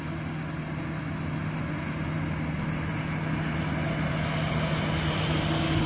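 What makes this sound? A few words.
road roller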